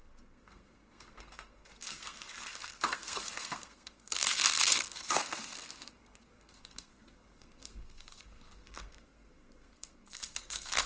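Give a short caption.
Hands tearing and crinkling the wrapping off a box of hockey cards, opening the cardboard box and tearing open a card pack. The rustling comes in irregular bursts.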